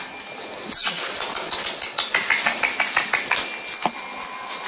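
Shredded newspaper crackling and rustling as puppies move through it: a loud rustle about a second in, then a quick run of sharp crackles for about two and a half seconds.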